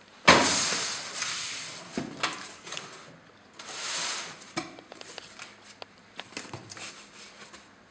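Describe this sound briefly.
Cardboard box of paint supplies being unpacked by hand.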